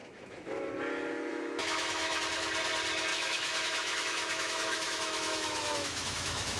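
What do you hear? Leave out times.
Recorded sound of real trains passing: a train horn blowing several blasts.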